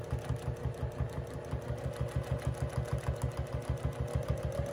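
Juki sewing machine running steadily at speed for free-motion quilting, feed dogs lowered: a fast, even rhythm of about nine or ten needle strokes a second over the hum of the motor.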